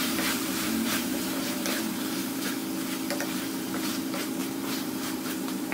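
Spatula stirring masala-coated chicken in a steel kadai: soft scrapes and irregular light clicks against the pan over a faint sizzle, with a steady low hum underneath.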